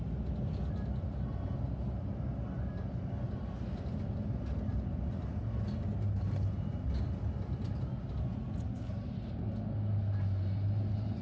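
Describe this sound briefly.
Bus engine running and road noise heard from inside a moving bus cabin, the low engine hum shifting in pitch as the bus drives, with a few light clicks or rattles.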